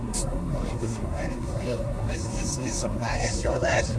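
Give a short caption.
Steady low road and engine rumble inside the cabin of a moving car.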